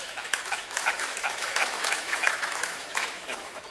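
Audience applauding, a dense patter of many hands clapping that dies down near the end.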